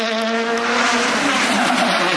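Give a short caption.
Ford Fiesta WRC rally car's 1.6-litre turbocharged four-cylinder engine at high revs under hard acceleration.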